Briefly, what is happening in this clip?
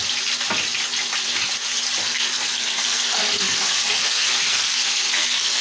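Pieces of fish frying in hot oil in a pan.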